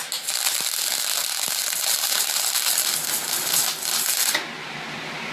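Shielded metal arc (stick) welding arc being struck with a few sharp crackles, then burning with a steady crackling sizzle for about four seconds before cutting off suddenly.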